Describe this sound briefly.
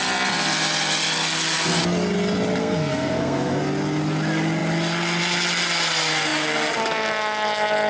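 Drag-race cars' engines accelerating hard, the pitch climbing in rising sweeps.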